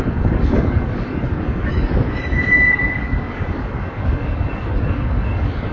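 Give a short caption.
Freight train of double-stack intermodal well cars rolling past.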